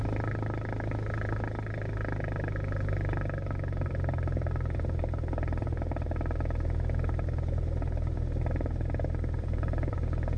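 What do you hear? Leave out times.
Cessna 172's piston engine and propeller running at low taxi power, heard from inside the cockpit: a steady low drone whose pitch shifts slightly a few times as the throttle is adjusted.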